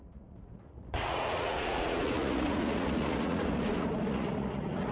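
Stinger missile's rocket motor firing at launch: a loud rushing noise that starts abruptly about a second in and holds steady.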